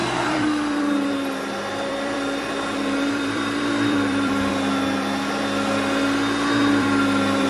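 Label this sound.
vacuum cleaner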